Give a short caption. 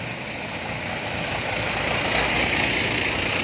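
Rush of a swollen, fast-flowing flood river, heard as a steady noise.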